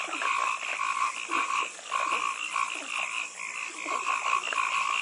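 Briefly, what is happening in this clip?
Dense chorus of many small animals calling at once: rapid, overlapping repeated calls over a steady high shrill.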